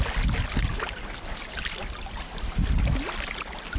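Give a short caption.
Kayak running a small river rapid: flowing water washing around the hull.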